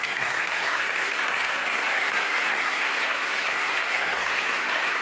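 Theatre audience applauding, a dense steady clapping that swells up at the start and holds.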